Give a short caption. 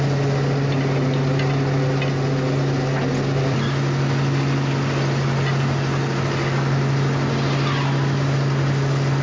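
Fishing trawler's diesel engine running with a steady low drone over a haze of wind and water noise.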